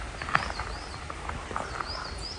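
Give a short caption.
A songbird singing in winter woodland.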